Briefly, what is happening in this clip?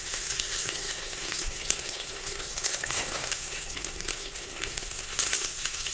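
Garlic, mustard seeds and urad dal frying in hot oil in a small iron tempering pan: a steady sizzle with fine crackling.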